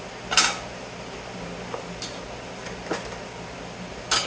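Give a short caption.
Metal parts of a dismantled variable frequency drive being handled and set down.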